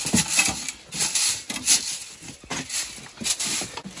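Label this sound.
broom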